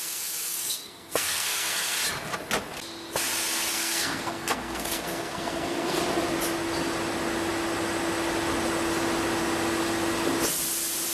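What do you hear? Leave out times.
Velteko HSV50A oil bag-filling and sealing machine running.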